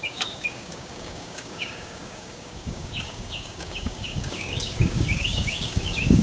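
Small birds chirping in quick short calls, a few near the start and a busy run in the second half, over low rumbling noise.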